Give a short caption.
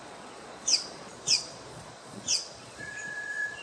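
Recorded birdsong ambience: short, sharp bird chirps and calls.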